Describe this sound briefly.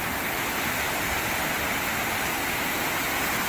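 Steady rush of a mountain stream pouring and cascading over boulders.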